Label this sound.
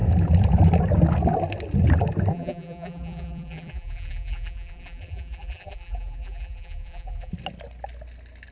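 scuba bubbles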